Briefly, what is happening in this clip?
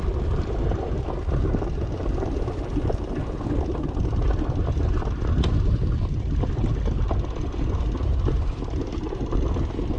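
Wind buffeting the action camera's microphone: a loud, uneven low rumble that swells and dips in gusts.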